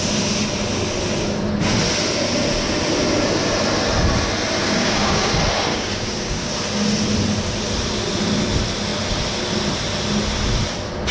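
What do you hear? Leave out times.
Plasma cutter cutting through the steel of a car's rear quarter panel: a steady hiss of arc and air over a low hum. The hiss comes and goes in stretches and breaks off abruptly a few times.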